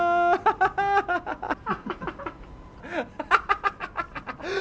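A man laughing loudly and theatrically: a long held 'haaa', then a fast run of short 'ha-ha-ha' bursts, a second run a little later, and a rising-then-falling whoop near the end.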